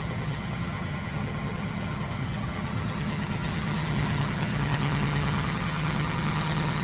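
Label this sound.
car engine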